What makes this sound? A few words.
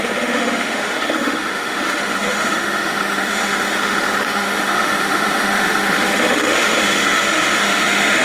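metal lathe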